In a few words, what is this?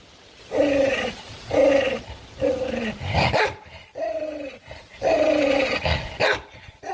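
dog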